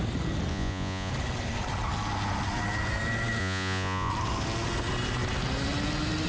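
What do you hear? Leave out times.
Racing kart's 125cc two-stroke TaG engine heard onboard, its pitch rising and falling as it revs up along the straights and drops off into the corners.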